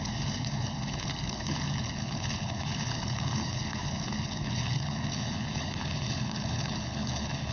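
Rice and vermicelli frying in oil in a nonstick pan while being stirred with a slotted spatula: a steady sizzle with a few faint ticks.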